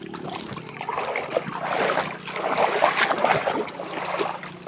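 Water splashing and sloshing as a wire-mesh bubu fish trap is hauled out of shallow floodwater, with dense irregular splashes loudest in the middle.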